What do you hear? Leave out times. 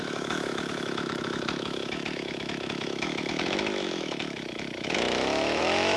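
Two-stroke chainsaw running roughly at idle.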